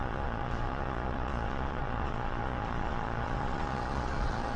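Steady idling rumble of a semi truck's diesel engine heard from inside the parked cab, with a faint steady whine over it.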